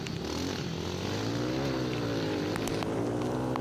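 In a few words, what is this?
motorcycle engine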